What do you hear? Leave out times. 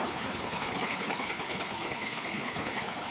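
A freight train of container wagons hauled by an electric locomotive passes close by: a loud, steady rumble and clatter of wheels on rail. Thin high whines slide slowly down in pitch as it goes by.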